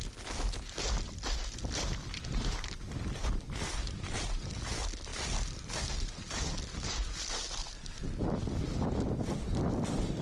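Footsteps through frost-covered grass at a steady walking pace, about two steps a second. In the last few seconds wind buffets the microphone with a low rumble.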